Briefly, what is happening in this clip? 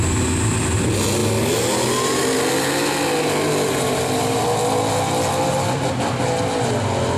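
Supercharged 2011 Ford F-150 5.0 V8 and a Cummins diesel Dodge pickup drag racing.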